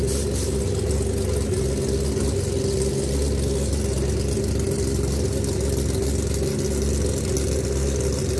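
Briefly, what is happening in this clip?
An engine running steadily at one unchanging speed, with a deep, even hum, and a few brief hissing noises over it.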